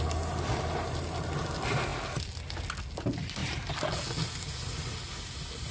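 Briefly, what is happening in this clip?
Electric arc welding on steel: the arc hissing and crackling steadily.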